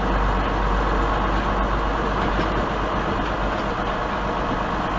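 Semi truck's diesel engine running at low speed as the rig creeps along, heard from inside the cab as a steady low rumble that eases a little about three seconds in.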